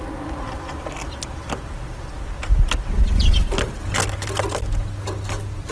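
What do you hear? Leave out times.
Eurasian bullfinches pecking and cracking sunflower seeds in a wooden feeder tray: irregular sharp clicks and taps of beaks on husks and wood. A low rumble runs underneath, with a low hum that comes and goes.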